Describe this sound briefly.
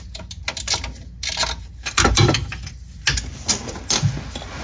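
Ratchet clicking through long socket extensions while a 13 mm oil filter housing bolt is worked out from below, with sharp metal knocks of the tools.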